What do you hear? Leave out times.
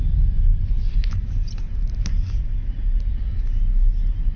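Steady low rumble of a car driving downhill, heard from inside the cabin.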